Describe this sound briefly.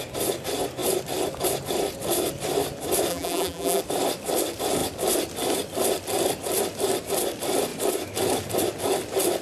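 A 36-inch pocket chainsaw, a hand-pulled cutting chain with fabric handles, being drawn back and forth through a tree limb. The chain rasps through the wood in quick, even strokes.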